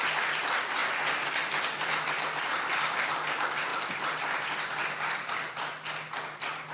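An audience applauding: many hands clapping in a dense, even patter that thins slightly near the end.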